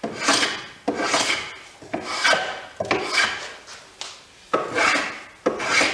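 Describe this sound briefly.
Steel hand plane taking repeated strokes along a red gum frame moulding, shaving the glued-in pine inlay strip down flush.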